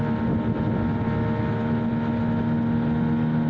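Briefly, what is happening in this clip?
Engine of a small river boat running steadily under way.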